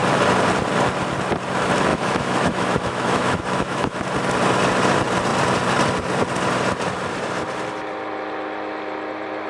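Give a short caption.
Powered paraglider trike's engine and propeller running, heard first from on board, loud and mixed with wind buffeting on the microphone.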